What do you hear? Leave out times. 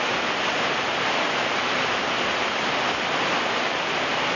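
Heavy rain pouring steadily: an even hiss that holds without any let-up.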